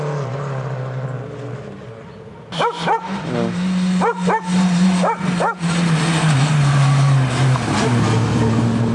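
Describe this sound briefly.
Peugeot 208 rally car's engine revving hard, its pitch climbing steeply as it accelerates and dropping between gears over several passes.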